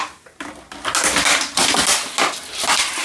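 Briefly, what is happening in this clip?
Thin plastic 2-litre PET bottle crinkling and clattering in irregular crackly bursts as a Shiba Inu bites and noses it across a wooden floor.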